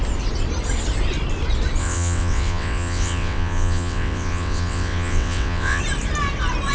Thamesmead, UK - Birds of Southmere Park Way
Recorded with a stereo pair of DPA 4060s and a Marantz PMD661.